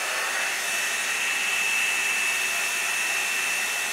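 Revlon One Step dryer brush running on its low setting: steady fan and air noise with a thin high whine held through it.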